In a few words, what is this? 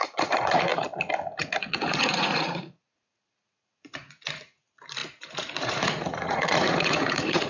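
toy train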